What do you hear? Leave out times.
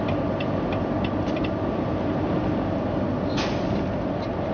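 Steady drone of a Volvo semi-truck's diesel engine and tyres, heard inside the cab while cruising at road speed.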